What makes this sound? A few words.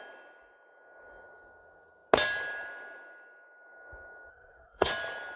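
revolver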